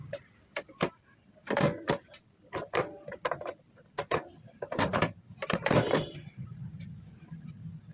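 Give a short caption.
Plastic clicks and clunks from a Funix FX-9909 VHS cassette rewinder as its buttons are pressed and its mechanism is worked, coming in irregular pairs and small groups.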